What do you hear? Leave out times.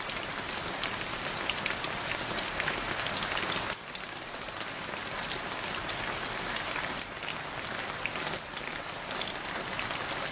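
Steady heavy rain.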